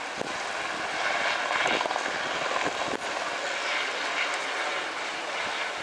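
Two Eurocopter EC120 Colibri helicopters flying over in formation, a steady turbine-and-rotor drone that swells about one and a half seconds in.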